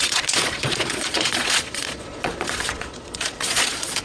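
Packaging sleeve crinkling and tearing as a new hood lift gas strut is unwrapped by hand, a run of irregular crackles and rustles with the loudest about half a second in.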